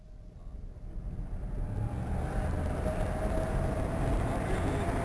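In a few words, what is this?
car interior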